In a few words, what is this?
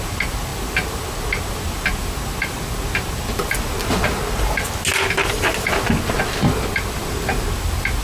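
clock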